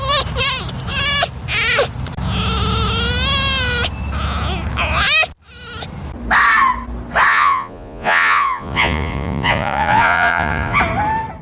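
Red fox calling: a run of short, high yelping barks with a longer wavering cry among them, then, after a brief break about five and a half seconds in, several louder screaming calls about a second apart and another drawn-out wavering call.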